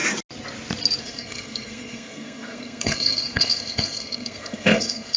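Two cats play-fighting: scattered light clicks and scuffles, a brief high jingling around the middle, and one short, loud animal sound about four and a half seconds in.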